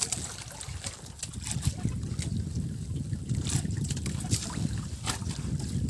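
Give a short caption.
Wind buffeting the microphone and water moving around a small boat at sea, a low rumbling noise with occasional sharp clicks and knocks.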